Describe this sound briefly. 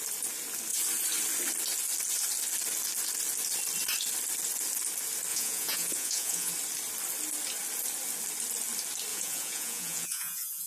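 Masala-coated chicken pieces deep-frying in hot oil in a kadai: a steady sizzle broken by scattered sharp pops and crackles.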